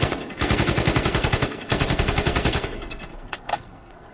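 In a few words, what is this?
gunfire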